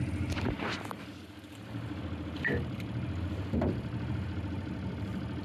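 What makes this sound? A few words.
outboard motor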